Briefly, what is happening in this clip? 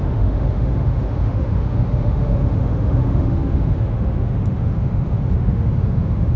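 Road noise inside a moving car: a steady low rumble of tyres and engine at highway speed.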